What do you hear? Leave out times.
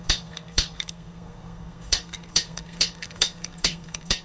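A broken Ronson Jetlight butane torch lighter being sparked over and over: about ten sharp clicks of its ignition.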